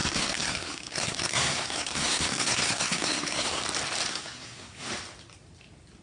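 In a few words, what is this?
plastic packaging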